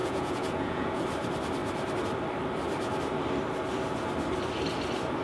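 Fluffy makeup brush sweeping bronzer powder across the cheek: soft, repeated rubbing strokes over a steady background hiss.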